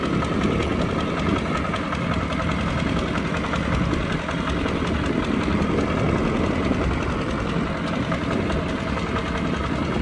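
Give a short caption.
Kubota tractor's diesel engine running steadily as it pulls a plow.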